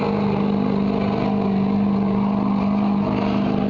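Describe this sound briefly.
Diesel pickup truck engine held at high revs under full load, dragging a weight sled down the pull track.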